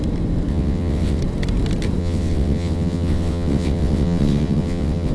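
Steady rumble of wind and tyres on a wet road while riding a KTM Duke 200 in drizzle, its single-cylinder engine running underneath. Many small raindrop ticks hit the microphone.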